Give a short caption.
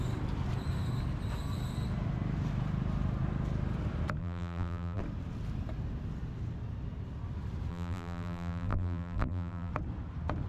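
Meat cleaver chopping roast pork on a thick wooden chopping block.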